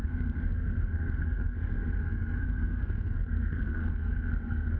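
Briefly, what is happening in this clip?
Snowmobile engine and track running steadily at cruising speed, heard close up from a camera mounted on the sled's hood: a continuous low rumble with a steady high whine over it.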